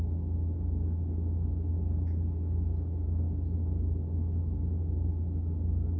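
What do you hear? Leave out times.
Steady low background hum with several faint steady tones above it, and a few faint soft clicks.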